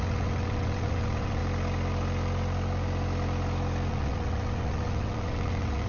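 Eicher 485 tractor's three-cylinder diesel engine running steadily while driving along, loud and close from the driver's seat beside the upright exhaust.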